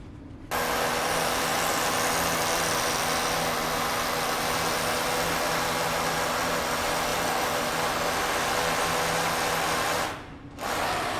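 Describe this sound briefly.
Rotary hammer drill boring an anchor hole into a building wall.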